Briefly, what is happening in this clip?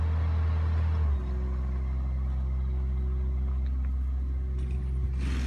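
Caterpillar D8T crawler dozer's diesel engine idling steadily.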